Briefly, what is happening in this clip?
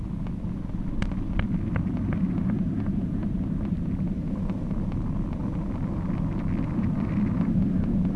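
A steady low rumble with scattered faint clicks.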